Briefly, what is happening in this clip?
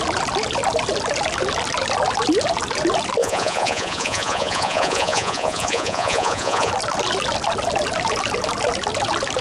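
A small brook babbling: water trickling steadily, with many quick little gurgles.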